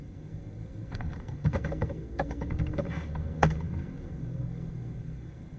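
Typing on a computer keyboard: a quick run of keystrokes lasting about two and a half seconds, ending with one louder key press.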